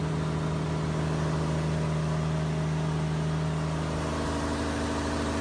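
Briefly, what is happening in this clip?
A fishing boat's inline diesel engine running steadily, heard close up in its engine room.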